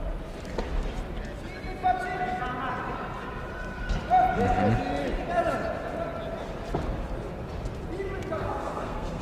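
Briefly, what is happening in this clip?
Wrestlers' feet thudding on the mat.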